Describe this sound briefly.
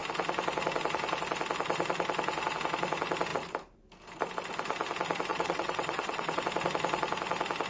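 Janome 813 sewing machine stitching a zigzag satin stitch, its needle running in a fast, even rhythm. A few clicks come first.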